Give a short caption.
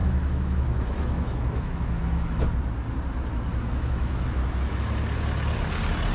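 City street traffic: car engines running and passing by at close range.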